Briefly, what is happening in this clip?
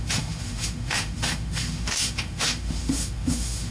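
Tarot cards being handled and shuffled.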